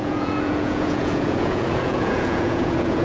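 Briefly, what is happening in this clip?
A steady mechanical hum: an even hiss with a low, unchanging drone underneath.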